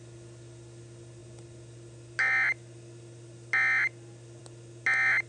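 Three short data bursts of an Emergency Alert System end-of-message signal, about a second and a half apart, played through a GE AM/FM portable cassette radio's speaker. A steady low hum of dead air runs between them.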